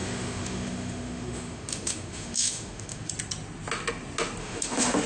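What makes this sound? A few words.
ratchet wrench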